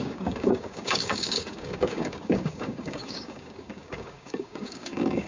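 Irregular knocks, clicks and rustling as a landed giant snakehead is handled in a wooden boat, with a brief hiss about a second in.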